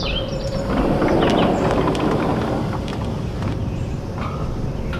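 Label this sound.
birds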